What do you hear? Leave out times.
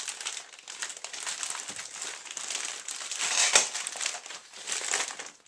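Crinkling and rustling of a mailing envelope being handled and opened by hand to get a VHS tape out.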